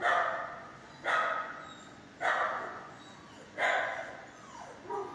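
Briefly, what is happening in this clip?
A shelter dog barking in an echoing kennel block.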